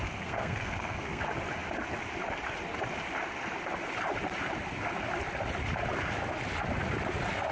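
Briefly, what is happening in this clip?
A mustang walking through shallow river water, its hooves splashing at an uneven walking pace over a steady rushing noise.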